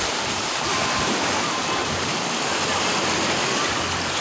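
Surf from the high tide washing up over the sand and shells: a steady rush of shallow waves and foam.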